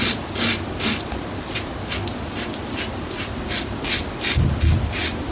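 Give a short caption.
Gillette Fatboy double-edge safety razor with a Treet Platinum blade scraping through lathered stubble in short, repeated strokes, faint, with a couple of soft knocks along the way.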